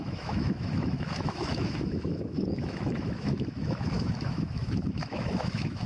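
Wind buffeting a kayak-mounted camera's microphone, with river water rushing and splashing against the kayak's hull as it runs through a riffle.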